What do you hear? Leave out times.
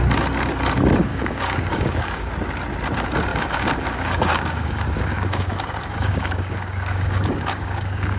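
Motorbike engine running steadily at low speed while riding, with rushing wind noise and scattered knocks and rattles over a rough dirt track.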